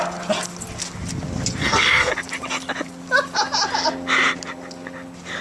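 A small dog barking a few times, with short higher yips in between.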